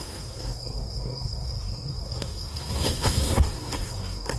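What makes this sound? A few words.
insects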